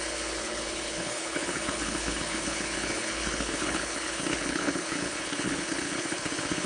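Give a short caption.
Luxel electric hand mixer running steadily at one speed, its beaters whipping egg whites into meringue.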